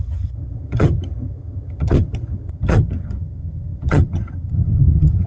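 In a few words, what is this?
power seat motor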